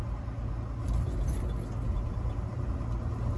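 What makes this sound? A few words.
truck horn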